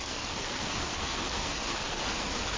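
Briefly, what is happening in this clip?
Steady faint hiss of a rain ambience recording played in the background, with a few faint clicks.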